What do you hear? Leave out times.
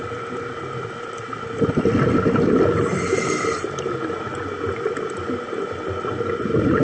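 Scuba diver's regulator breathing underwater.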